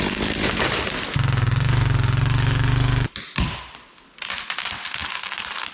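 Gas chainsaw felling a tree: running at lower revs, then at full throttle in the cut for about two seconds before cutting off suddenly. A sharp snap follows, then a series of cracks and snaps as the cut tree starts to tip.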